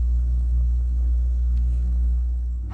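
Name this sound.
rumble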